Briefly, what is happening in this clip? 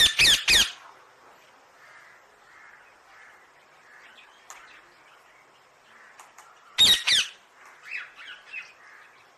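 Caged rose-ringed parakeets squawking.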